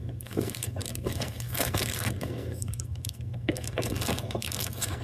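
Crinkling and rustling of a picture book in a clear plastic library cover as it is handled and turned, in short irregular bursts.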